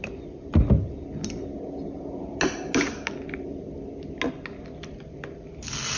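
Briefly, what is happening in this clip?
A metal spoon knocking and clinking against a ceramic bowl of rice porridge a handful of times.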